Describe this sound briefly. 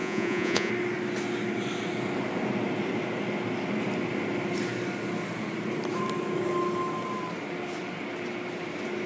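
Automatic tunnel car wash machinery running: a steady mechanical rumble from the cloth curtains, brushes and sprays working over a car.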